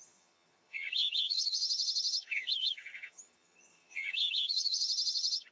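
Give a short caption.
Recorded sparrow calls.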